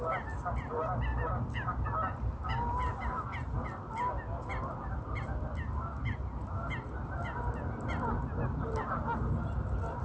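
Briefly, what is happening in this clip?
Geese honking.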